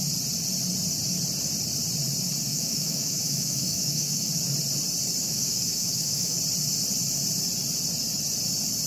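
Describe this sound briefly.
Steady, high-pitched chorus of insects shrilling without a break, over a low steady rumble.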